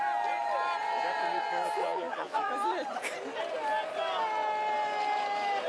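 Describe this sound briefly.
A crowd of many people talking and calling out over one another, no single voice clear.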